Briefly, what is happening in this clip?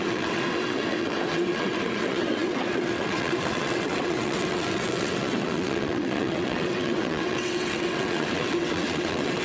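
CN diesel locomotive's chord horn.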